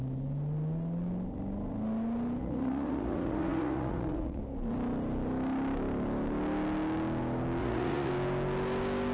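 Chevrolet Corvette C7 Stingray's 6.2-litre V8, heard from inside the cabin, accelerating hard. The revs climb, drop at an upshift about halfway through, climb again and drop at a second shift at the very end.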